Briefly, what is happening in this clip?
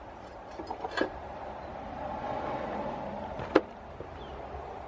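Steel crucible tongs clinking against a crucible as it is lifted and lowered into a furnace.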